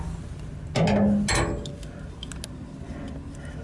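Loose steel seat-rail parts clanking together as they are handled: two loud metal clanks about half a second apart, a second in, then a few light clicks.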